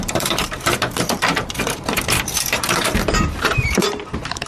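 A dense, irregular run of clicks, knocks and rustles, with a sharper knock about four seconds in.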